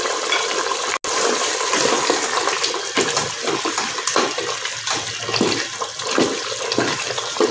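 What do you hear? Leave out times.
Mutton shorba broth simmering and bubbling in an open pressure cooker pot while a ladle stirs it, with irregular short clicks and splashes.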